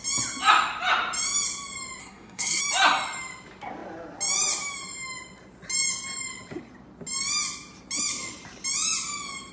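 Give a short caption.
Ducklings peeping in a fast series of high, falling chirps.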